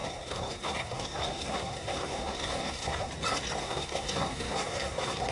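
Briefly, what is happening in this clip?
Coinstar coin-counting kiosk running as loose coins are fed into its tray: a steady mechanical whir with a dense rattle and clink of coins.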